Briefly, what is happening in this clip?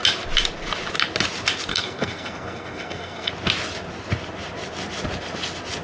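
Scattered clicks and light taps of small metal reel parts and tools being handled during hand work on a Penn Senator 113H fishing reel.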